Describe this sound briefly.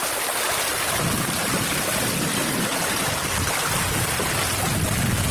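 Shallow river running over stones, a steady hiss of flowing water.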